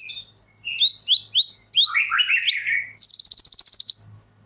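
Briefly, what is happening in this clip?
Male Van Hasselt's sunbird (kolibri ninja) singing hard.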